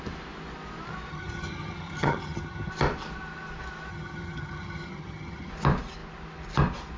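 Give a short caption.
Kitchen knife cutting tomatoes on a wooden cutting board: five sharp knocks of the blade meeting the board, irregularly spaced, with fainter cutting ticks between them.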